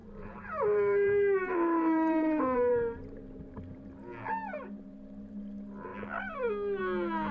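Whale calls: long moans with many overtones that slide steadily downward in pitch, one starting about half a second in and another near the end, with a short call that rises and falls in between, over a steady low drone.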